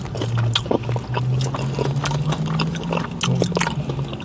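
Close-miked mouth sounds of a person chewing a forkful of cheesy mac and cheese with chicken: soft wet smacks and small clicks, one sharper click about a second in, over a low steady hum.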